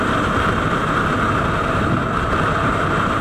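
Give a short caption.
Motorcycle engine running steadily at cruising speed, with wind rushing over the bike-mounted camera's microphone.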